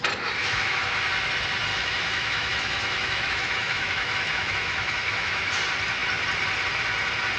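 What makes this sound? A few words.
lathe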